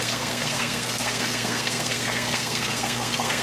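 Pot of water at a rolling boil, bubbling and crackling steadily, over a low steady hum.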